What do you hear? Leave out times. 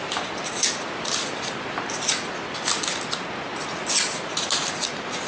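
Blue construction-paper leaf cutouts being picked up one by one and gathered in the hand: crisp paper rustles and crinkles in short, irregular bursts.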